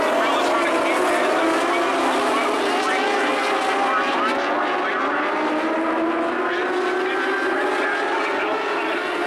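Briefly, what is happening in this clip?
Several dwarf race cars with motorcycle engines racing around the oval together, their high engine notes overlapping and rising and falling continuously as they accelerate, lift for the turns and pass by.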